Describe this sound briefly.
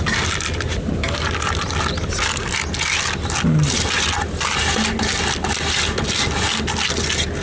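Butter paper crinkling and rustling in many short crackles as fingers press it into an aluminium pan, rubbing against the metal.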